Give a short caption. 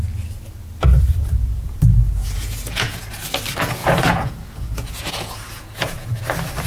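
Paper and cardboard rustling and scraping close to the microphone, with scattered knocks and dull thumps as things are handled.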